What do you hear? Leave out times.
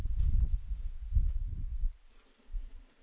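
Acrylic (plexiglass) sheet being scored by hand with a plexiglass cutter drawn along a clamped straightedge, in a series of scraping strokes.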